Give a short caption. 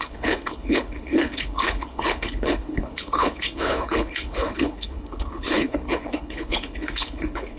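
A mouth slurping in zhajiang noodles.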